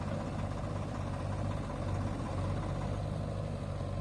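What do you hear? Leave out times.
Diesel engines of a Swaraj 744 FE tractor and a JCB backhoe loader running steadily, with a low, even drone.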